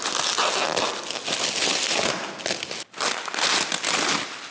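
Black plastic pallet wrap being torn and pulled off a pallet, crinkling and ripping in irregular bouts, with a short pause about three seconds in.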